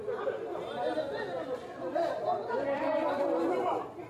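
Several people talking at once, their voices overlapping in a heated exchange.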